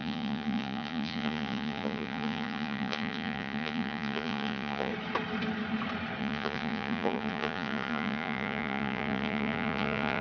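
Potato fries deep-frying in a pot of hot oil, sizzling, with a few light clinks of the metal slotted ladle as it stirs them. Under it runs a steady low engine-like rumble.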